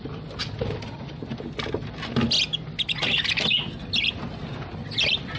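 Budgerigars chirping and chattering in the cage: a handful of short, high calls about two seconds in, around the middle and near the end.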